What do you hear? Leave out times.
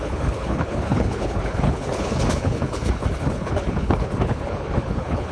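Passenger train running along at speed, with a steady low rumble and the clatter of wheels on the rails, heard from inside a moving carriage.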